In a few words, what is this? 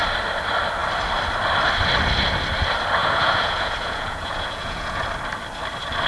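bicycle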